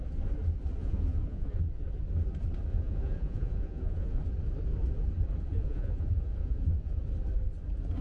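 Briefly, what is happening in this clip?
Airliner cabin noise while taxiing after landing: a steady low rumble from the engines and the rolling aircraft.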